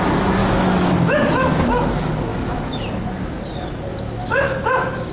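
A dog barking in short yips: a quick run of three about one and a half seconds in and two more near the end.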